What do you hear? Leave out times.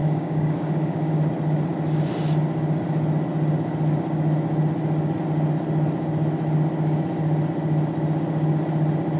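Milling machine engraving lettering into a metal case plate: a steady, evenly pulsing low hum from the spindle and cut.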